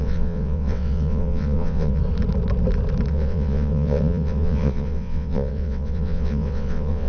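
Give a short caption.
Steady rumble of wind buffeting the microphone and tyre and frame noise from a cyclocross bike riding fast over rough off-road ground, with scattered knocks and rattles from bumps.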